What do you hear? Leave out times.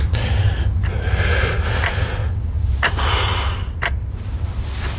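A person's heavy sigh.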